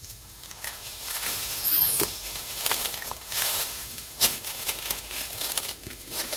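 Crackling, crinkling rustle with a few sharp clicks, and a short high chirp about one and a half seconds in.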